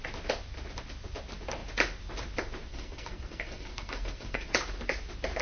Rain in Bangkok - Windows Closed
raining, raindrops, weather